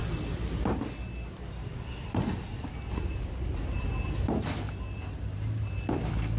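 Sledgehammer striking a concrete curb, four heavy blows a second and a half to two seconds apart, knocking chunks of concrete loose.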